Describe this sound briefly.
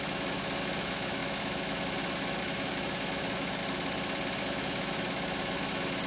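Beko WTK104121W washing machine running steadily: a constant mechanical hum with several fixed tones and no change in level.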